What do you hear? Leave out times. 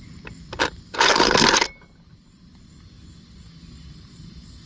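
Camera handling noise.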